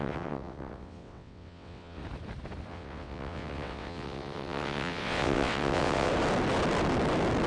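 Strong wind buffeting the camera's microphone. It eases briefly, then builds into a much louder gust about halfway through that lasts a few seconds before dropping back.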